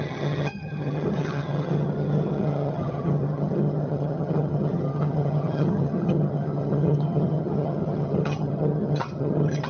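EF63 electric locomotive pulling away slowly, its motors and blowers running with a steady low hum and rumble. A couple of sharp clicks sound near the end.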